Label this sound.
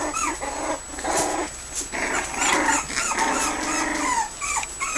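puppy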